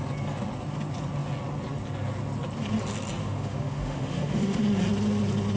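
Honeybee colony humming inside the hive, picked up by a microphone among the combs: a steady drone that grows louder and takes on a clearer pitch about four and a half seconds in.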